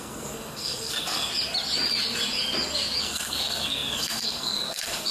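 Small birds chirping and twittering, with a quick run of arching notes near the end. A few sharp clicks are also heard.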